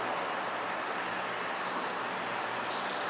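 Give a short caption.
Steady harbourside background noise with a low, even engine hum, from boats and distant traffic, running unbroken throughout.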